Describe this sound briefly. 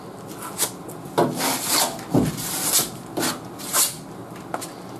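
A hand-held abrasive tool scraping in short, irregular strokes over hardened body filler on a steel quarter-panel patch, with brief pauses between runs of strokes.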